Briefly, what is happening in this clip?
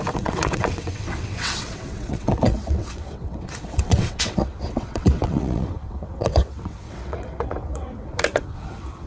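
Scattered clicks and knocks of hands working the controls of a Pride Go Go Elite Traveller mobility scooter, beginning with its yellow rear lever.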